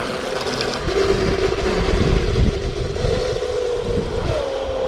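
Traxxas M41 RC catamaran speed boat's electric motor whining at easy throttle on a 6S battery, a steady tone that drops and climbs again as the throttle changes, with a short rise near the end. Wind rumbles on the microphone underneath.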